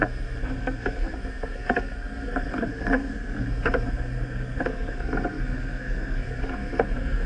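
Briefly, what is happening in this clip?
Off-road vehicle engine running at low speed over a bumpy grass track.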